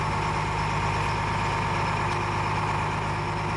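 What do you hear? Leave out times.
Small passenger-and-car ferry's engine running steadily under way, a continuous low hum with a higher whine, heard from the open deck.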